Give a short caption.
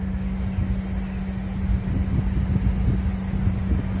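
Steady low hum with gusts of wind on the microphone as a freight train approaches in the distance.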